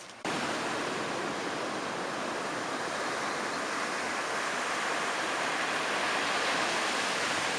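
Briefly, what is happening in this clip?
Sea surf breaking on a sandy beach.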